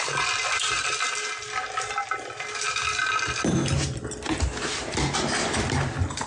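A steady, water-like rushing noise with a few clinks and knocks.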